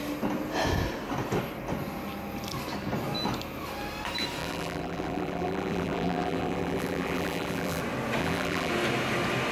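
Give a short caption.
Colour photocopier making a copy: a few clicks early on.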